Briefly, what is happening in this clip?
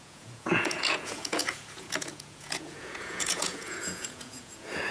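Hands handling small radio parts: scattered light clicks and taps of metal and plastic as an SMA antenna connector is screwed on, with patches of rustling as the antenna and cables are moved.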